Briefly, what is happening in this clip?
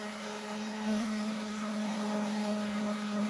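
Corded electric orbital sander running steadily against a car door with a 120-grit disc, grinding off the paint around a dent. A steady motor hum with a hiss of the abrasive on the paint.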